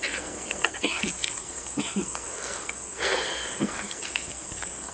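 Crickets trilling in a steady, high-pitched night chorus, with scattered small clicks and a brief rustle about three seconds in.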